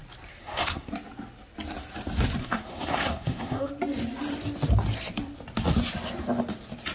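Cardboard box flaps and styrofoam packing being handled as the box is opened: scattered rustles, scrapes and light knocks.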